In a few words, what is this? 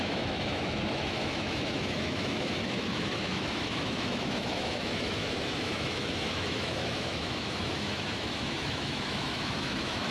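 waterfall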